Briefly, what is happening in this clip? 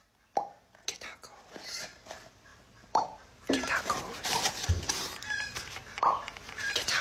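A foam takeout box handled on a wooden table, with scattered sharp knocks and clicks.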